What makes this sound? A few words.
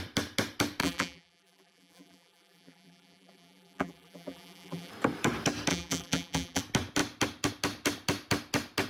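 hammer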